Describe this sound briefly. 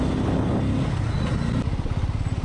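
Bajaj Pulsar N250's single-cylinder engine pulling away from a stop and accelerating along the road.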